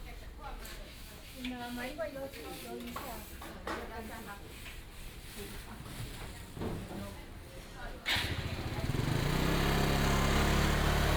新竹中央市場, Hsinchu City - Walking in the traditional market
Walking in the traditional market inside